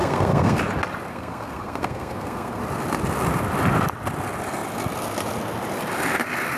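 Skateboard wheels rolling over rough asphalt, with a few sharp knocks from the board, getting louder near the end as the board comes closer.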